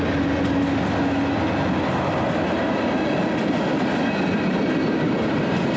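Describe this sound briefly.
Norfolk Southern diesel freight locomotive's multi-note air horn blowing long, long, short, long, the grade-crossing signal.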